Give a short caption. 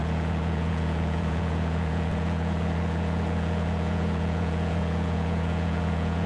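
Engine of a two-axle slope mower running steadily under load while its front-mounted rotary mower cuts standing grass.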